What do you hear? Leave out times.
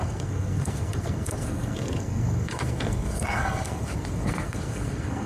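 Metallic clicks and clinks of a hand tool on a car's side-post battery terminal as the battery cable is reconnected.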